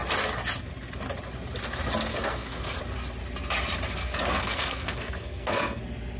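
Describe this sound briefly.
An excavator's diesel engine runs steadily under repeated crunching, cracking and clattering as its bucket smashes and tears apart a scrap motorhome's wood framing and sheet-metal body.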